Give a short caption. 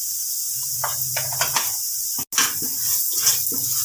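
Oil sizzling in a non-stick frying pan while a spatula stirs chana dal, peanuts and chillies with turmeric, scraping the pan in short, irregular strokes.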